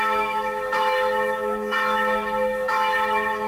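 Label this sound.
church bell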